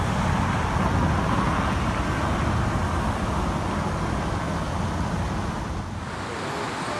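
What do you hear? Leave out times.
Steady low rumble of city road traffic.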